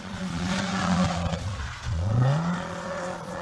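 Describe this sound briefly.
Ford Escort rally cars at full stage speed, the engine note revving up and dropping through braking and gear changes.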